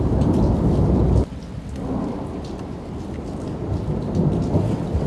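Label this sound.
thunder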